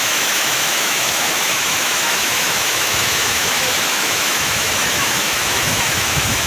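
Floodwater rushing past, a steady, even wash of noise; a low rumble joins in about four and a half seconds in.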